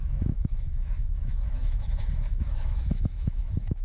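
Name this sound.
cat scratching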